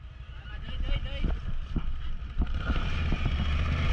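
Can-Am Renegade 1000 XMR ATV's Rotax V-twin engine running at low revs, a steady low rumble that grows stronger about a second in, with several sharp knocks and clicks scattered through it.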